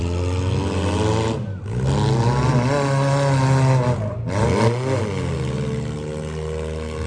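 Several demolition derby cars' engines running and revving at once, their pitch rising and falling as the cars accelerate and push against each other.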